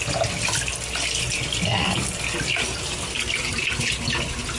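Tap water running into a bowl of fish in a stainless steel sink, with splashing as the fish are rinsed by hand. A few sharper clicks and splashes stand out against the steady flow.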